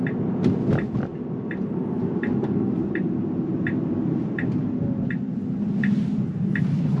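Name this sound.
car interior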